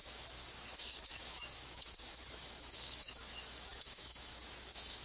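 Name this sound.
hummingbird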